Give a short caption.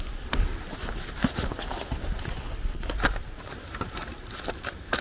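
Walker's footsteps and clothing rustling close to the microphone, with scattered light clicks over a faint low rumble.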